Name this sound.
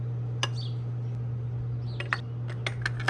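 aluminum ingots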